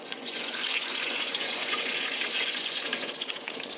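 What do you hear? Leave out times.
Food frying in hot oil.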